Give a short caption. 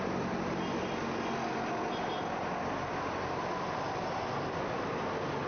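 Farm tractors' diesel engines running steadily as a procession of tractors drives past one after another.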